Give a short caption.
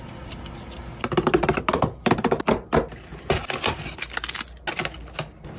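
Pokémon card booster-pack foil wrappers and packaging crinkling and tearing as they are handled.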